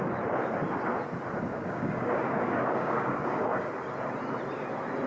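Wind buffeting the microphone in uneven gusts, a rushing noise that stops abruptly at the very end.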